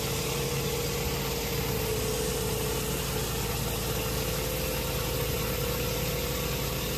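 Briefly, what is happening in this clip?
Pressure washer running steadily: a constant engine hum under the loud hiss of high-pressure water jetting from a rotary surface cleaner onto concrete.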